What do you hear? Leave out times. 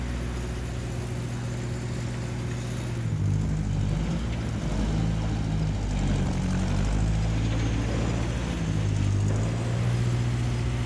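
1955 Ferguson TO35 tractor's engine running as the tractor drives, its pitch stepping up and down several times with throttle and load.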